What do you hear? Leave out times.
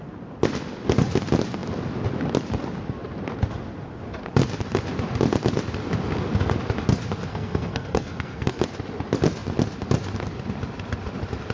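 Pirotecnia Martí castillo (aerial fireworks display): a dense, continuous crackle of many small reports, punctuated by frequent irregular louder bangs from shell bursts.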